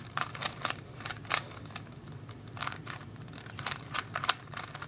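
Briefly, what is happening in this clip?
Plastic clicking and clacking of a 3x3 Rubik's Cube's layers being turned quickly by hand, in irregular flurries of turns with a few brief pauses. A steady low hum runs underneath.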